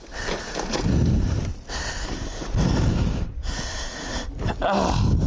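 A rider groaning and breathing hard right at the microphone after an ATV rollover, in uneven swells about a second long. Near the start, knocks and gravel scraping as the quad tumbles down the rocky slope.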